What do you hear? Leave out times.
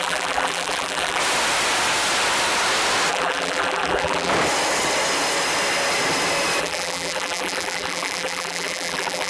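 Jet engine noise at full power as an F-35C is catapult-launched off a carrier deck: loud and steady.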